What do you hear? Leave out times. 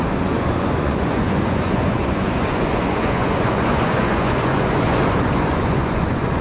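Steady wash of sea surf on a rocky shore, mixed with wind buffeting the microphone.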